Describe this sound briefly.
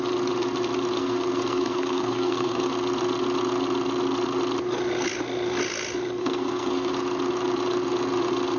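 Benchtop drill press motor running with a steady hum.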